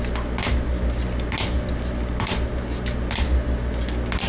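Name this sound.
card holders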